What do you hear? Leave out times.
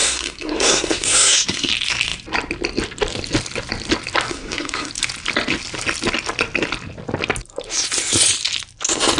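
Close-up crunching and chewing of sauce-glazed Korean fried chicken drumsticks dipped in cheese sauce: crisp bites and wet, sticky chewing run on without a break.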